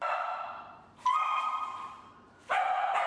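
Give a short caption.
Border collie barking three loud times, each bark trailing off in the echo of a hard-walled hall, after a few short, faint sharp sounds.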